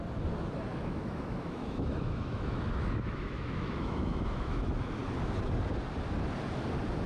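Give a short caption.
Surf washing against a rocky lava shoreline, steady and continuous, mixed with wind buffeting the microphone as a low rumble.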